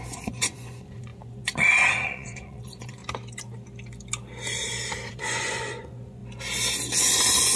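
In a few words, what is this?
eating noodles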